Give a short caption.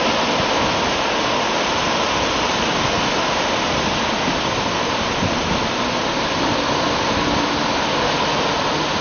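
Ocean surf on a beach.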